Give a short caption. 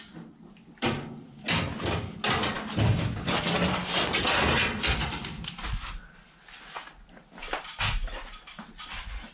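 A cordless drill/driver running in several short runs.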